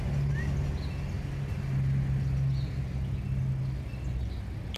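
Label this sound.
ambience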